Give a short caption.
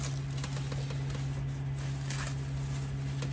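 Plastic bubble wrap rustling and crinkling in short bursts as a large sheet is handled and pressed against a van ceiling, over a steady low hum.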